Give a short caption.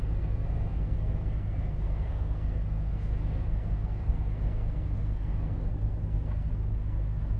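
Volvo FH 460 truck cruising, heard from inside the cab: the steady low drone of its six-cylinder diesel engine under road noise, unchanging throughout.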